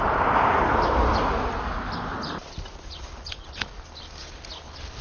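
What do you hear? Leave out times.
Garden ambience with birds chirping.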